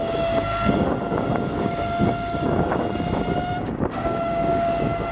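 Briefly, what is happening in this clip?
Horn of a 1982 Ford 7000 truck sounding in one long steady blast.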